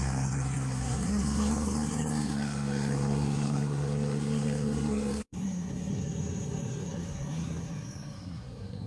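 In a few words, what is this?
buggy engine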